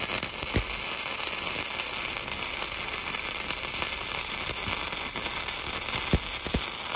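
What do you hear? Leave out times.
Electric arc welding.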